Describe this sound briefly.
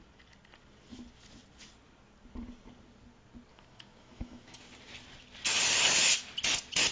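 Tools and bicycle parts being handled during a bike build: scattered small clicks and taps.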